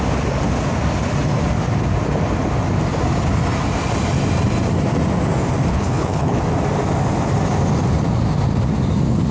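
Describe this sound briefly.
Steady roar of multi-lane highway traffic, a continuous wash of tyre and engine noise with no single vehicle standing out.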